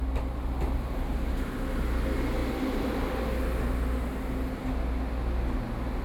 十分車站, Pingxi District, New Taipei City - Train pull into the station
Train pull into the station .
New Taipei City, Taiwan, 13 November 2012, ~16:00